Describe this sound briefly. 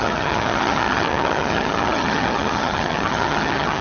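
Intermodal freight train of semitrailers on pocket wagons passing at speed.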